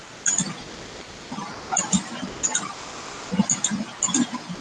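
Computer mouse clicking a number of times, several clicks in quick pairs, as slides are moved through.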